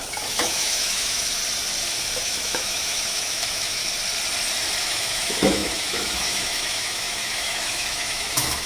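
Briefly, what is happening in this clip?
Raw mutton pieces frying in hot oil with onions and ginger-garlic paste in an aluminium pressure cooker pan.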